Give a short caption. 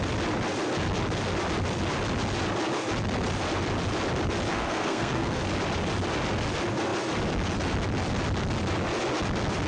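A group of thappu frame drums beaten with sticks, loud enough to overload the recording into a continuous distorted wash with no separate strokes standing out.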